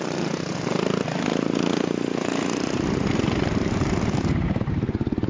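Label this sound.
lawnmower engine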